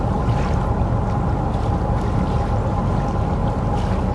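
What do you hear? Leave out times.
Steady low drone of tugboat and ship engines carrying across the water.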